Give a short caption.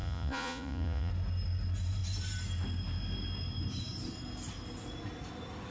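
Train crossing heard from the window of a moving train: rail clatter and a thin high wheel squeal.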